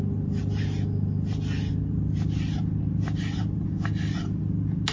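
Sharp kitchen knife slicing through thick scored squid onto a wooden cutting board: a string of soft cuts and taps, roughly two a second, over a low steady hum, with a sharper knock near the end.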